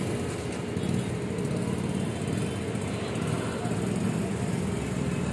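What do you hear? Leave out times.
Steady low engine rumble mixed with road traffic noise, without clear changes or distinct events.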